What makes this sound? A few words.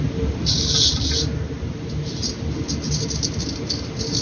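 straight razor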